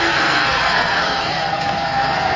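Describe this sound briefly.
Metal lathe running while turning a steel sprocket blank.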